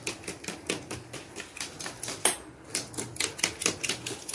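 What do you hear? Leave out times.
A rainbow lorikeet's claws tapping on a plastic-covered tabletop as it hops and bounces around.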